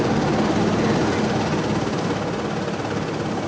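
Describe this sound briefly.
Sikorsky VH-3D Sea King helicopter's twin turbines and main rotor running steadily as it hovers low over the lawn.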